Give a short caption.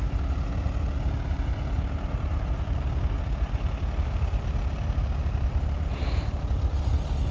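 An engine idling steadily, a low rumble throughout.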